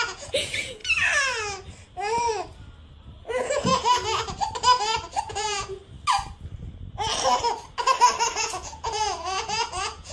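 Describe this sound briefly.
A baby laughing in repeated high-pitched peals, with short pauses between bursts.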